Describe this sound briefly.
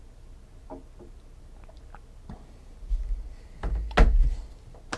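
Trading cards being handled on a tabletop: scattered light clicks and taps.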